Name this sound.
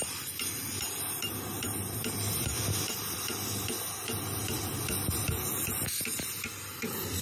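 hammer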